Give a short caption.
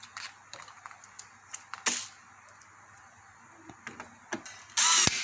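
Scattered plastic clicks and knocks from a circuit board being handled and pushed into place in a Mind Galaxy MD-888AC air cooler's plastic housing.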